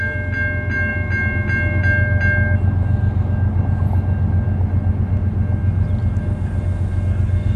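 Steady low rumble of approaching GE ES44AC diesel locomotives, with a bell ringing in quick strokes, about three a second, that stops about two and a half seconds in.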